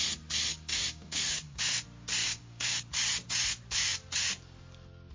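Airbrush spraying paint in short, evenly repeated bursts of hiss, about two and a half a second, as the trigger is pulsed. The needle is set to a fine mist. The bursts stop about three-quarters of the way through, leaving a faint low hum.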